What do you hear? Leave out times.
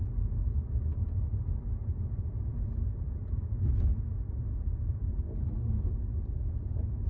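Steady low rumble of road and engine noise inside a moving car's cabin.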